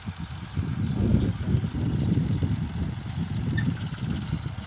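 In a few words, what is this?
tractor engine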